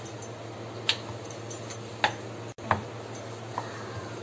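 Wooden rolling pin rolling out soft rice-flour dough on a board, giving about four sharp clicks and knocks over a steady low hum.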